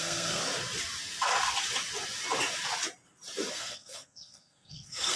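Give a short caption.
Cordless drill driving screws through ceiling panels into a light-steel ceiling frame.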